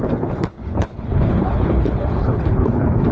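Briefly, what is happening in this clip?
Fireworks display: a steady stream of sharp bangs and cracks at irregular intervals over a continuous low rumble.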